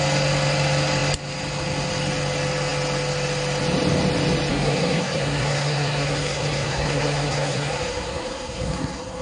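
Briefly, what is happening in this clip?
A homemade small jet engine starting.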